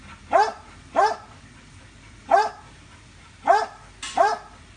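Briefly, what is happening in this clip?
A dog barking repeatedly at a monitor lizard, alarm barks in single shots and quick runs of two or three with short pauses between.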